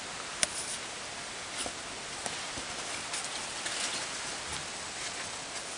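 Steady low hiss with a sharp click right at the start, another about half a second in, and scattered faint clicks and rustles: handling noise from a handheld camera being moved around.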